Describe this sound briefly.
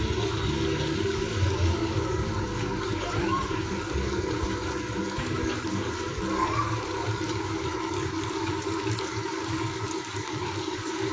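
Sliced onions and tomatoes sizzling steadily in hot oil in a pan.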